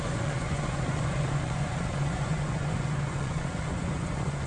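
Mercury tiller outboard motor running steadily at cruising speed, pushing an aluminum johnboat across open water, with a low hum under a steady rushing noise.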